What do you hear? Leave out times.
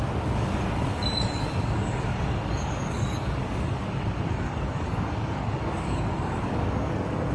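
Steady city road traffic noise: a continuous rumble of passing vehicles, with a few faint high squeaks over it.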